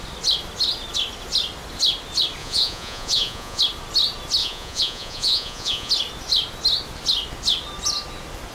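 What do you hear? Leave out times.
Small songbirds chirping in a flowering tree.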